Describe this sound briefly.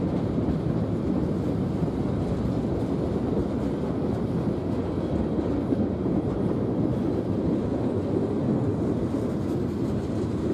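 Freight cars rolling past at close range.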